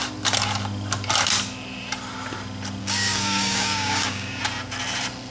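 Sony EV-C3 8mm VCR's front-loading mechanism taking a cassette: a run of plastic clicks and clunks as the cassette goes in, then a small motor whirs for about a second as the tape loads, followed by a few more clicks.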